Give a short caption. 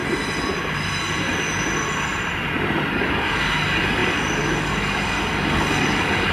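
Steam locomotive 45690 Leander, an LMS Jubilee-class three-cylinder 4-6-0, with its train.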